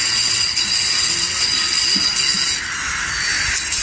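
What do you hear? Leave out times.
Electric angle grinder cutting along a cracked mortar joint in a concrete block wall: a loud, gritty whine of the disc in the masonry, dipping briefly a few times as the cut eases off and resumes.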